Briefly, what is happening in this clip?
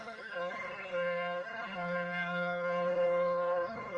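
ACA P-10 rotating electromechanical siren sounding its steady alert signal for an annual test: a continuous loud wail held on one pitch.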